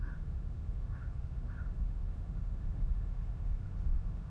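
Low, steady rumble of a boat's engines running at low speed, with a bird calling three short times in the first two seconds.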